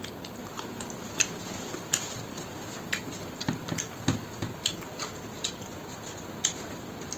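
Eating rice by hand from a steel plate: irregular faint clicks and smacks of chewing and of fingers mixing rice against the plate, with a few soft thuds near the middle.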